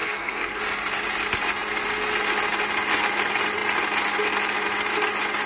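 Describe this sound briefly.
Two sharp clicks.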